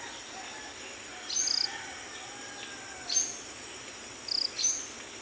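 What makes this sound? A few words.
bird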